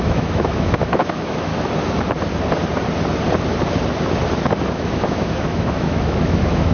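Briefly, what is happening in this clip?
Strong wind buffeting the microphone in gusts, a heavy low rumble over the wash of a choppy, whitecapped sea.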